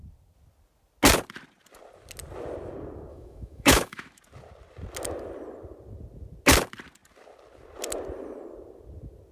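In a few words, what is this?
revolver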